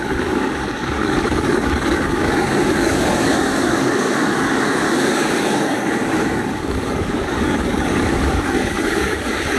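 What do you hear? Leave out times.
Snowboard sliding over groomed corduroy snow, a loud steady rush of board scrape mixed with wind on the microphone, dipping briefly a few times.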